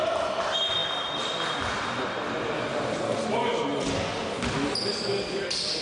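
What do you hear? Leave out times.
Basketball being dribbled on a hardwood court, its repeated bounces mixed with players' shouts and calls echoing around a large sports hall.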